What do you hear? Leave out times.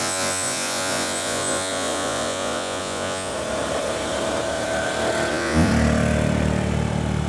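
A heavily loaded Mitsubishi Fuso truck drives past and pulls away uphill, its diesel engine and tyres making a steady rumble and hiss.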